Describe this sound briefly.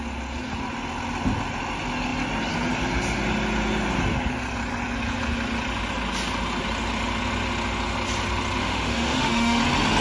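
Volvo automated side-loader garbage truck's diesel engine running as it creeps along the curb and picks up a trash cart.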